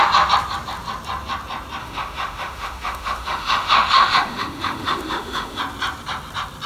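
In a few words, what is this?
model train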